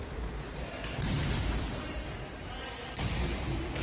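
Two sharp thuds of a futsal ball being struck, about a second in and again about three seconds in, echoing in a large sports hall.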